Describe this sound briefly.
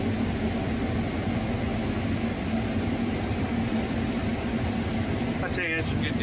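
Combine harvester running steadily while harvesting corn, heard from inside the cab: a constant low drone of engine and threshing machinery.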